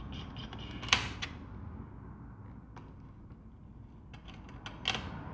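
Small clicks and ticks of a precision screwdriver and its screws against a MacBook Air's aluminium bottom case as the case screws are driven back in, with two sharper clicks about four seconds apart.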